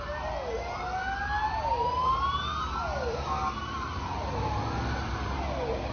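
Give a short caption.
Police sirens of historic Czechoslovak VB patrol vehicles.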